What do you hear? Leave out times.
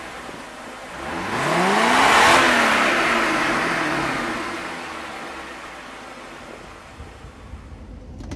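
Mercedes-Benz 380 SL's V8 revved at standstill, heard at the twin exhaust tips: four throttle blips, each rising in pitch and falling back to idle.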